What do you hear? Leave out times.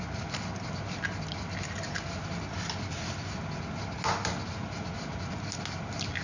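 Eggs being cracked one after another against a bowl and emptied into it.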